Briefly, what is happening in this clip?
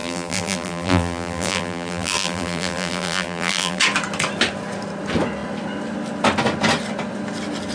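Chef's knife slicing raw chicken breast into strips on a plastic cutting board: irregular clicks and taps of the blade striking the board, with soft rubbing as it draws through the meat.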